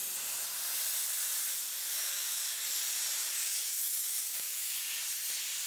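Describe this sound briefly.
Plasma cutter cutting steel: a loud, steady hiss of the cutting arc and air.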